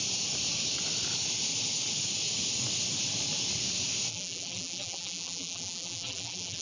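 Steady, high-pitched insect chorus, a dense unbroken hiss that holds one level throughout.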